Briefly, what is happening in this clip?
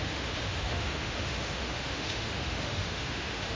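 Heavy rain falling steadily on the roof, yard and plants, a dense even hiss.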